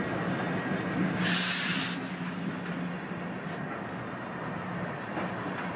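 Freight train passing close by: the trailing diesel locomotive's engine hum fades as covered hopper cars roll past with a steady rumble of wheels on rail. A loud hiss comes about a second in.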